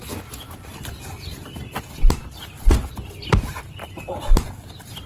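Four heavy punch thumps in a fistfight, coming about two seconds in and spaced half a second to a second apart.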